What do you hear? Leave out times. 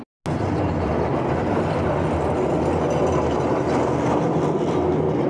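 Blackpool illuminated tram running close past, a steady loud rumble of motors and wheels on the rails with a low hum.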